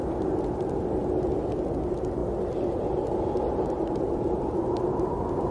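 Snowstorm wind blowing steadily as a dense, low rushing noise, with a few faint ticks on top.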